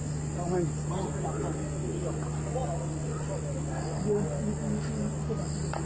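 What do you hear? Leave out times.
Crickets trilling steadily at a high pitch, over a steady low hum, with distant, indistinct voices of a group of people.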